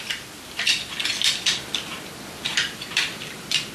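Plastic parts of an NBK-01 Scraper transforming robot toy being rotated and snapped closed by hand: a scatter of light clicks and rattles, about eight or nine in all.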